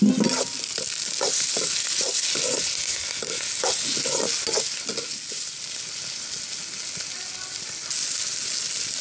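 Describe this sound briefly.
Chopped onions, tomatoes, green chillies and curry leaves sizzling in hot oil in a kadai, with a steel spatula stirring and scraping against the pan. The sizzle swells in several stretches as the food is turned.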